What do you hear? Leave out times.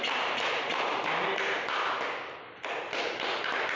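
A small group of people clapping their hands, the claps dense and overlapping.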